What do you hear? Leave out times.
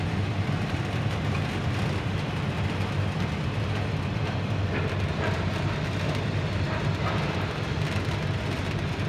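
Steady rain falling on a rooftop and its metal ductwork: an even hiss with a low rumble underneath.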